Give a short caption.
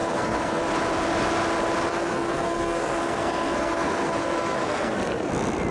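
Electric RC plane's brushless motor whining at a steady high pitch, heard from the onboard camera over rushing wind noise.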